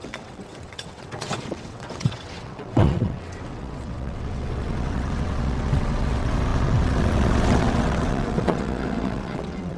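Engine of a Nissan Primera sedan running as the car drives up, growing louder to a peak late on and easing off near the end. A few light clicks come early, and a single sharp thump about three seconds in.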